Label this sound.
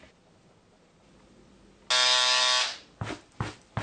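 electric clipper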